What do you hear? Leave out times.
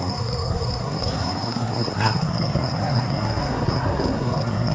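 Crickets chirping steadily, a constant high trill with a faster pulsing one above it, over a low steady rumble.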